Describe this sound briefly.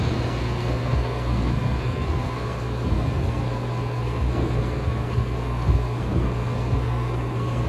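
Motor-driven sound sculpture running.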